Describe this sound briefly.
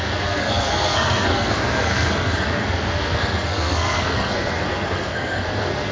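Double-stack intermodal freight cars rolling past at speed: a steady rumble and rattle of steel wheels on rail, with a faint high wheel squeal.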